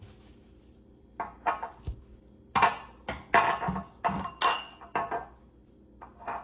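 Glass condiment bottles clanking as they are set down one after another on a kitchen countertop beside a glass bowl: loud clanging, a quick series of knocks starting a little over a second in, with one last knock near the end.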